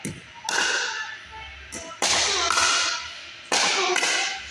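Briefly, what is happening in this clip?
Pickleball paddles striking a hard plastic ball in a rally.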